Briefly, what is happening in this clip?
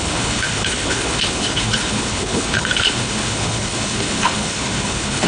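Scattered light metallic clicks and taps as an AN hose-end fitting is handled and threaded onto braided hose in a vise.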